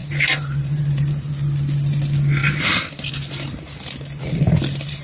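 Small dry twigs rustling and clicking as they are handled and laid over a freshly lit tinder fire, with a few isolated sharp ticks spread through an otherwise quiet stretch.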